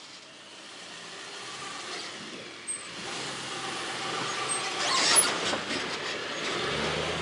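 2007 Lexus GX470's V8 engine at a slow off-road crawl, its tyres crunching over dirt and rock as the SUV comes up to and passes close by, growing louder as it nears, with a brief louder crunch about five seconds in.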